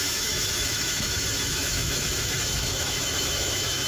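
Makita cordless drill running steadily, its bit boring a pilot hole through the plastic front bumper cover and its paint protection film, an even whirring hiss.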